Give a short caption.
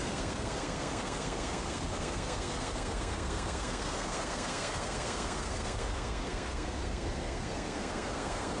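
Ocean surf: waves breaking and washing onto a beach in a continuous rushing wash that swells and eases as each wave breaks.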